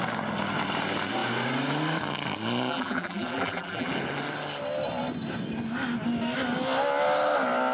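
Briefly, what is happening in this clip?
Rally cars, among them a Skoda Fabia S2000, driven flat out on a tarmac stage, one after another. Their engines rev up and drop sharply again and again with each gear change and lift.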